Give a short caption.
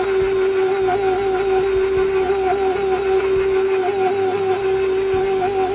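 KitchenAid stand mixer running steadily, its motor whining at one constant pitch as the flat beater turns through a flour mixture.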